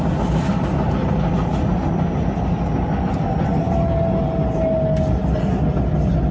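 Singapore MRT train running along an elevated track, heard from inside the carriage as a steady rumble. A faint high whine rises slightly about three and a half seconds in.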